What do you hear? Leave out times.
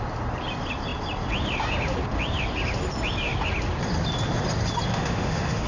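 Small songbirds chirping, with short high notes repeated in bouts and now and then a rapid trill, over a steady hum of city traffic.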